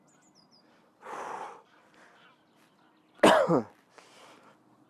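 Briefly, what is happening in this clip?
A man's breathing while he stretches.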